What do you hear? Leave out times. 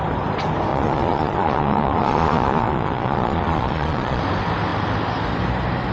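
Street traffic.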